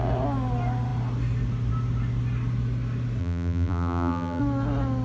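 Two long, drawn-out wailing cries that fall in pitch, one starting just after the start and another about three and a half seconds in, over a steady low hum.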